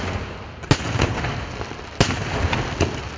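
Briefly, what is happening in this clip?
Aerial fireworks display: shells bursting in sharp, loud bangs, each trailing off in a rumbling echo.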